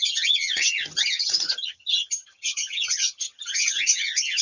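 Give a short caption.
A flock of cockatiels in an aviary chirping and calling continuously. Several short bursts of wing flapping break in.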